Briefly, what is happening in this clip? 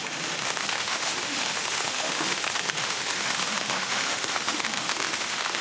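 Steady rain falling, a continuous even hiss.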